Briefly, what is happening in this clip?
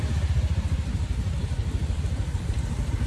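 Motorbike engine running steadily, heard from on the bike.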